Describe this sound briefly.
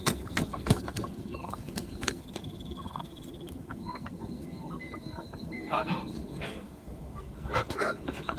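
Wild turkeys gobbling.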